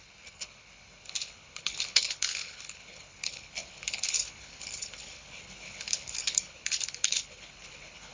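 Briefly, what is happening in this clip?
Stainless-steel hand coffee grinder being handled: scattered clicks as its metal parts are fitted together.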